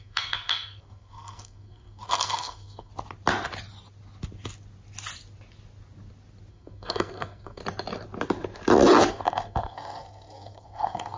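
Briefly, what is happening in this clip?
Hands handling and squeezing soft plastic squishy toys.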